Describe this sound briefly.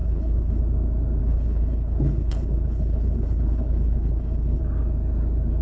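Steady low rumble of an idling car heard from inside its cabin, with a faint steady hum and a couple of faint clicks.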